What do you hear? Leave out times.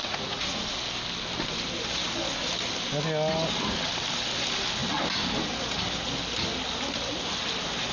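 Tteok-galbi (short-rib patties) sizzling steadily on a hot flat griddle, with sharp metal clinks from the spatula and wire basket scattered throughout.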